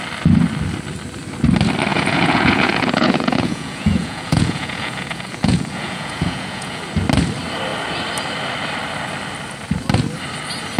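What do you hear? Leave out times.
Aerial fireworks shells bursting: about a dozen booms at uneven intervals.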